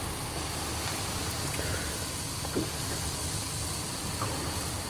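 Steady hiss of a portable canister gas stove burning under a stainless pot of coffee that is bubbling and close to a rolling boil, with a few faint ticks.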